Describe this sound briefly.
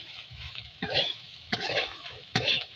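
Food frying in hot oil in an iron wok.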